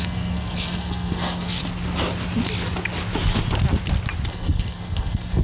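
Hoofbeats of a horse trotting on arena sand, growing louder from about three seconds in as it passes close.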